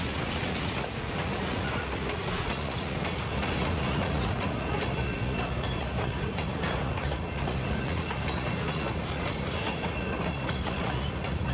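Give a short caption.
Covered hopper cars of a unit grain train rolling past on jointed rail: a steady rumble and rattle, with the clickety-clack of the wheels striking the rail joints.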